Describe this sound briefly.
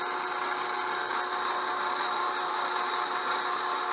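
A machine running with a steady whir and several constant tones.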